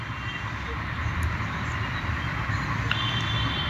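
Steady background noise of distant city traffic, growing slightly louder, with a faint thin high tone joining about three seconds in.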